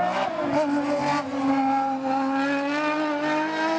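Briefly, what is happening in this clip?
Martini MK 69 single-seater racing car's engine at high revs.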